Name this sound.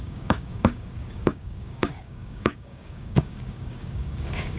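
wooden sticks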